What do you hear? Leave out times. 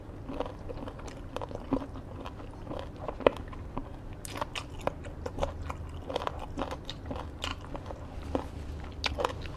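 A person eating tam sua, a pounded spicy salad with rice noodles and raw vegetables, by hand: close chewing with irregular crunches and small wet clicks of the mouth, a few crunches sharper than the rest.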